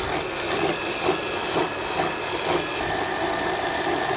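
Food processor motor running at raised speed, its blade churning cooked chickpeas into hummus, with a steady hum and a high whine. The whine drops in pitch about two and a half seconds in, as cooking water is poured into the feed tube to loosen the mix.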